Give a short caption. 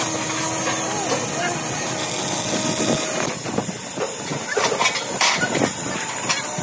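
Stick (arc) welding on steel sheet.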